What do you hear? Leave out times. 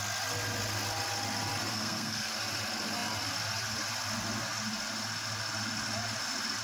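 Tractor diesel engines running hard under load as one bogged tractor tries to tow another out of deep mud.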